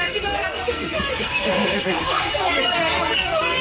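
Several voices chattering at once, overlapping and continuous.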